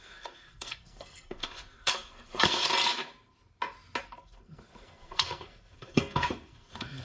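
Steel tyre levers clinking and knocking against a motorcycle's alloy wheel rim as the tyre is levered off by hand, with a longer scrape about two and a half seconds in.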